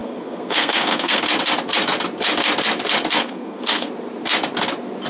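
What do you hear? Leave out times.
1956 Smith-Corona Silent Super manual typewriter being typed on at speed, a fast run of key and typebar strikes.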